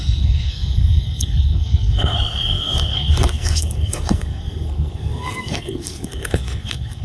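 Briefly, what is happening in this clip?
Outdoor ambience.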